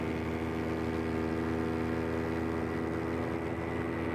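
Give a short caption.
Paramotor engine and propeller running steadily in flight.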